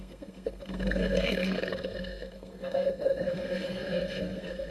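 Steady low mechanical hum over a deep rumble, heard underwater.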